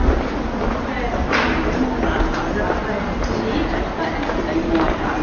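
Footsteps clicking on a stone-paved street, with indistinct chatter of passers-by. A couple of sharper heel clicks stand out, about one and a half seconds in and again near the end.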